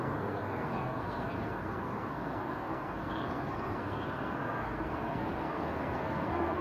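Distant Vossloh DE18 diesel-electric locomotive approaching, a steady low running noise with a few bird chirps over it; its engine tone grows a little clearer near the end.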